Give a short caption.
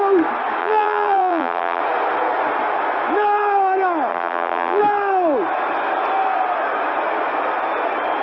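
A crowd shouting over a steady din, with many short shouts that rise and fall in pitch, breaking in one after another.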